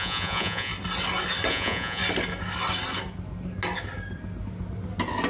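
Steel spoon scraping across a hot iron roti tawa, spreading oil, with small metal clinks. The scraping stops a little past halfway, followed by a couple of sharp clinks.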